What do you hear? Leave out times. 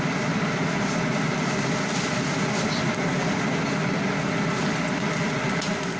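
Ka-bāng (croaker) sizzling and bubbling in oil and sauce in a covered frying pan, at the lidded simmering stage.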